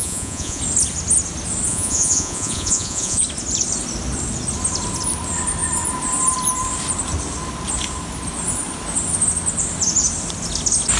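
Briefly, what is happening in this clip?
Small songbirds singing many short, high-pitched chirping phrases over a low, steady background rumble.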